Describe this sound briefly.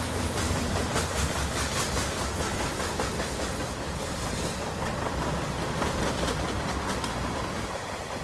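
CN freight train's covered hopper cars and boxcars rolling past, steel wheels clicking over the rail joints over a steady low rumble.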